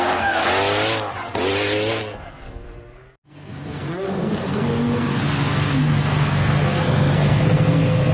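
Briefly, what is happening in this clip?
Lamborghini Gallardo V10 engines.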